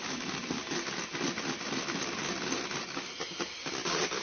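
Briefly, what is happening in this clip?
Electric hand mixer running steadily, its twin beaters whisking egg whites in a stainless steel bowl, with frequent small ticks throughout, as the whites are beaten towards stiff peaks.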